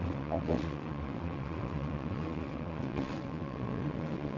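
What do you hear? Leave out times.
Steady road and engine noise inside a motorhome cab at highway speed, with a faint steady hum and occasional light knocks.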